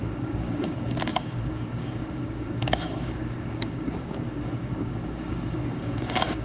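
Steady low hum of computer and server equipment fans, with a few brief clicks and a short rising-then-falling tone near the end.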